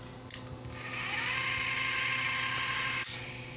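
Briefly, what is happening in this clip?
The tiny three-phase brushless drive motor of a Sony WM-10 Walkman cassette player whirring.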